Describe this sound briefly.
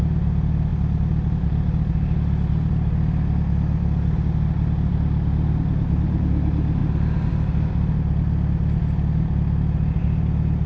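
Kawasaki ZX-10R's inline-four engine with a Graves race exhaust, running at a steady engine speed as a deep, even rumble that neither rises nor falls.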